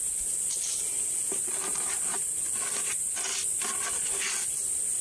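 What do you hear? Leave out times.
A steady high-pitched insect drone, with scattered faint rustles and small clicks of hands handling fishing tackle close by.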